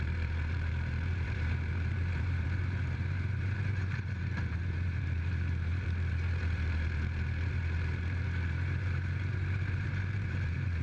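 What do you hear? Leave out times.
Micro stock dirt-track race car's engine running steadily under way, heard from inside the open cockpit over wind and track noise.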